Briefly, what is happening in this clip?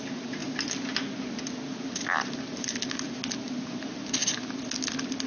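Sun conure picking at and cracking treats with its beak: scattered small clicks and crackles.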